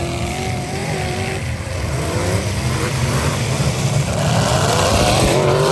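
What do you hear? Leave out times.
Several demolition derby cars' V8 engines revving up and down as the cars drive slowly past one after another. The sound comes in several swells.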